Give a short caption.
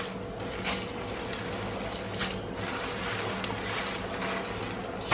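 Metal pots and utensils clinking and knocking as noodles go into a pot of boiling water.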